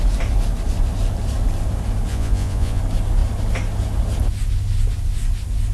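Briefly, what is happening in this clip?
Fingers scratching through a cat's fur under its chin and along its cheek: a soft, repeated rustling scratch over a low, steady rumble.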